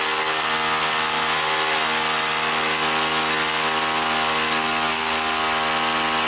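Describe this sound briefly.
Corded electric drill boring into a plastered wall, running at steady speed in two long runs.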